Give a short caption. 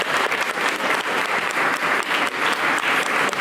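Audience applauding: a dense, steady patter of many people clapping at once in a large hall.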